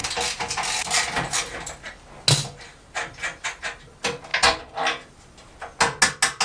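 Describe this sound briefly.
Socket wrench with a 16 mm socket clicking in long, rapid runs as the hitch-area bolts under a BMW i3 are worked loose, with scattered metallic knocks and clanks of tools between the runs.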